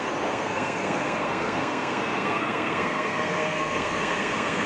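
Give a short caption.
Toyota Land Cruiser 75-series pickup's engine working hard in low gear as it drives through deep mud, with a steady whine over the running.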